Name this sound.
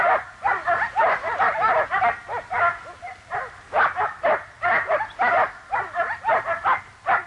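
dog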